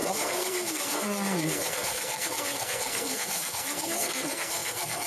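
Fire plough: a wooden stick rubbed rapidly back and forth along a groove in a wooden base, a dry rasping scrape of wood on wood, building friction heat to make an ember.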